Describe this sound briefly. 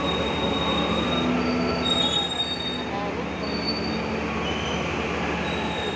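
Passenger train coaches rolling slowly past along a platform: a loud steady rumble of wheels on rail, with thin high wheel squeals coming and going.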